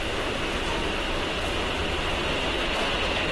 corridors, mladinska - intercom, rain, thunder
Slovenija, 11 May 2014